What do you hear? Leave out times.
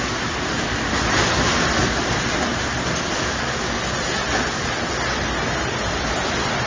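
Tornado winds blowing hard: a loud, steady, dense rush of wind.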